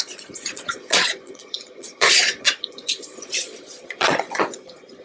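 A spoon working gravy and sliced onions and peppers in a foil roasting pan: a handful of short, wet splashes and scrapes at irregular moments.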